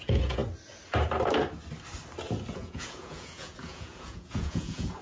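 A large cardboard box being handled: a heavy thump about half a second in, a rustling scrape just after, then a few lighter knocks.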